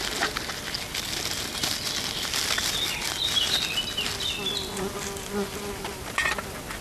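Dry plant material crinkling and crackling as it is worked in the hands, then an insect buzzing close by for a second or two about halfway through. A single sharp click comes near the end.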